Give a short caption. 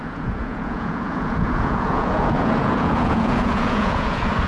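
A car passing on the road.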